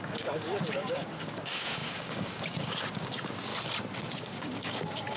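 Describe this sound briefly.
Scattered knocks of footsteps and a football being kicked on artificial turf, with brief voices of players in the background.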